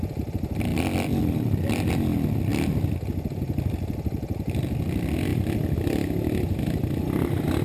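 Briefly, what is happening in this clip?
Off-road dirt bike engines running close by with a rapid firing pulse, revved up a couple of times.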